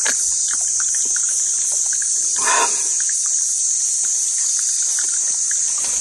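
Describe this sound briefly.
Steady high-pitched drone of insects in forest undergrowth.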